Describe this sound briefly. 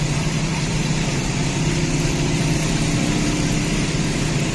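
Steady low engine hum with road and tyre noise, heard from inside the cabin of a car being towed behind a motorcycle cart.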